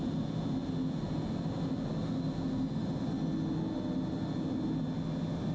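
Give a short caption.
MultiCam 5000 Series CNC router running: a steady, loud machine noise with high whines.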